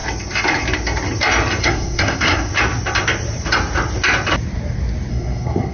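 Irregular metallic clicks and clinks of a U-bolt exhaust clamp and its bracket being fitted by hand around a new exhaust pipe. The clicks stop about four and a half seconds in.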